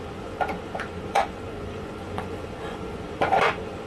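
A few light clicks and taps of hard objects being handled, then a louder cluster of knocks near the end, as one tobacco pipe is set down and the next is picked up.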